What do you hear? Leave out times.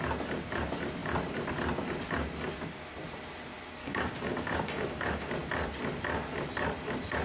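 A 2022 Louisville Slugger Meta fastpitch softball bat being rolled by hand through a steel bat roller under pressure.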